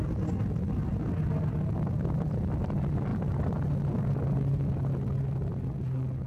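C-12 Huron's twin PT6A turboprop engines and propellers at climb power as the aircraft passes overhead: a loud, steady propeller drone over a rumble, its low hum dropping slightly in pitch in the second half.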